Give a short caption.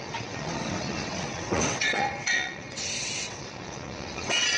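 Metal clanks and clinks as a steel-rimmed bus wheel is handled and pushed onto a wheel balancer's shaft, the rim knocking against the machine. About eight sharp knocks that ring briefly.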